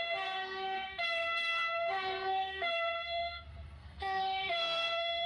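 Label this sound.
train horn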